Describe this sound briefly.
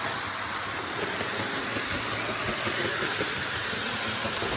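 HO-scale model trains, a Bachmann Busy Bee James among them, running around the layout track: a steady whirring rumble of small electric motors and wheels on the rails.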